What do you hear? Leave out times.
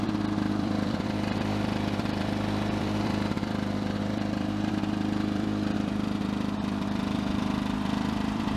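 1982 Lawn-Boy 5126 mower's OMC F-380 two-stroke engine running at a steady speed, an even drone, running well with nothing wrong.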